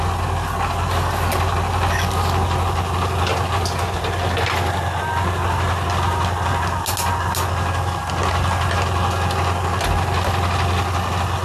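Steady low hum at a repair bench with scattered small clicks and taps of handling, as a charger cable and a multimeter are set up. A quick cluster of three sharp clicks a little past the middle is the loudest sound.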